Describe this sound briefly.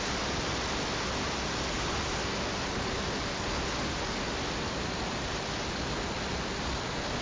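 Loud, steady rush of wind over the onboard camera of a Funjet RC foam jet in fast, low flight, with a faint steady whine underneath from its electric pusher motor.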